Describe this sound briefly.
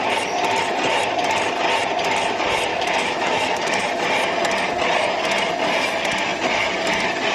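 Varnamo metal shaper running, its ram stroking back and forth as the tool takes cuts across a round steel bar: a steady machine clatter with fast regular ticking.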